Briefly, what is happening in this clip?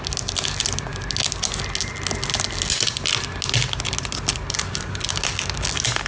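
Clear cellophane shrink-wrap being picked at, torn and peeled off a cardboard perfume box.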